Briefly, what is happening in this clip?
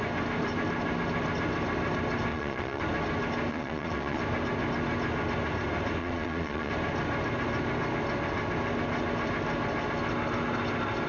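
Monarch metal lathe running steadily, its motor and gearing humming.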